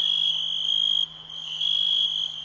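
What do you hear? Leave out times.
Night chorus of frogs and insects.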